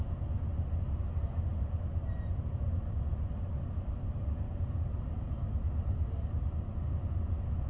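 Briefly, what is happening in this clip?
Steady low rumble of tyre, engine and wind noise inside a vehicle cruising at highway speed.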